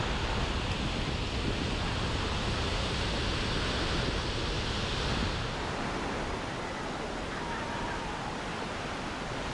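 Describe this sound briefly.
Small ocean waves breaking and washing up a sandy beach.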